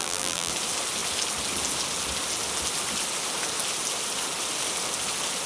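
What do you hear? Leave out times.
Steady rain, a dense even hiss with faint scattered drop ticks.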